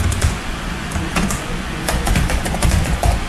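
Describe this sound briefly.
Typing on a computer keyboard: a run of quick, irregular keystroke clicks.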